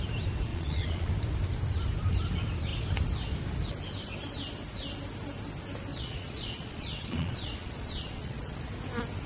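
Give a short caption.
Rainforest insects calling: a steady, high-pitched insect drone.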